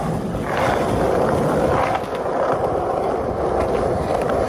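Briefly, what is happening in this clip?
Skateboard wheels rolling on concrete, with several sharp clacks of the board hitting the ground.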